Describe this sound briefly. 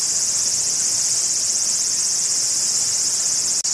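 A dense chorus of insects calling without a break, steady and high-pitched.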